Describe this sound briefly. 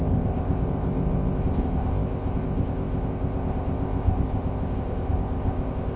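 Solaris Urbino 12 III city bus (Euro 6) running under way, its engine holding a steady note that rises and falls gently in pitch over a low rumble.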